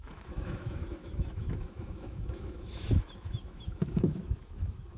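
Gill net and rope being hauled by hand over the side of a wooden boat, with wind buffeting the microphone. Two knocks come about three and four seconds in, and three faint high chirps fall between them.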